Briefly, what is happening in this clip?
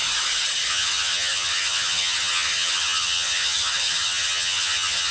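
Steady, faint hiss of background noise from the recording, with no other sound.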